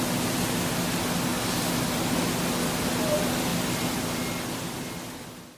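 Steady rushing noise of a banana packing shed, with a faint low hum under it, fading out over the last second or so.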